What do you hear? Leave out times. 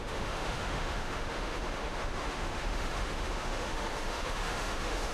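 Falcon 9 first stage's nine Merlin engines thundering during ascent, heard from a distance: a steady, rushing noise like heavy rain over a deep rumble.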